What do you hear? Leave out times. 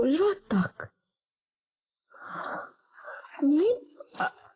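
Speech only.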